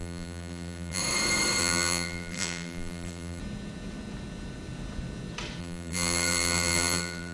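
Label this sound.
telephone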